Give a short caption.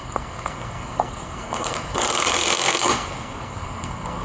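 Power drill driving screws into the wooden greenhouse frame, running in about five bursts that start and stop sharply.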